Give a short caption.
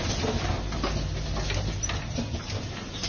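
Automatic rapid test kit assembly machine running: a steady low hum and hiss with frequent irregular clicks and knocks from its moving parts.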